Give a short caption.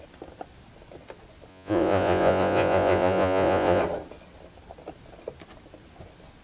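Electric domestic sewing machine stitching in short runs, here along a zipper with a zipper foot.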